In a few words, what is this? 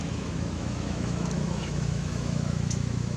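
vehicle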